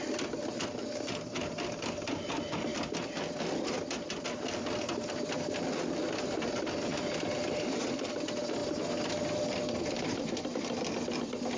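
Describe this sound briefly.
Drill-driven flexible-shaft drain cleaner, a Ridgid K9-204, running steadily with its cable whipping and rattling inside a clogged kitchen sink drain line.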